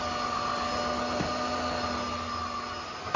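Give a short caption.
Tineco Floor One S5 wet-dry vacuum mop running with a steady motor whine.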